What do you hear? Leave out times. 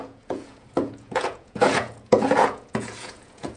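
Gloved hands mixing and kneading wet cement in a plastic basin.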